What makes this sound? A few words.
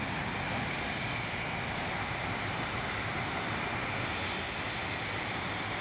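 jet airliner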